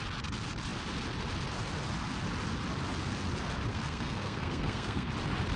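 Wind buffeting the microphone: a loud, steady rushing with a heavy, unsteady low rumble.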